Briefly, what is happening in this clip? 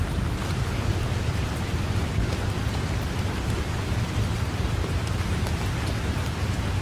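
Steady rain falling on grass and trees, an even hiss with scattered drop ticks over a low rumble.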